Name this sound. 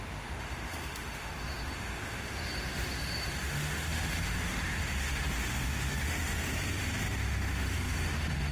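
traffic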